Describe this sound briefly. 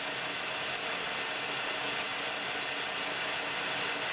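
Colchester metal lathe running steadily in reverse while a turning tool cuts an external taper on the spinning workpiece. A continuous machine sound made of several steady tones over a hiss, with no stops or changes.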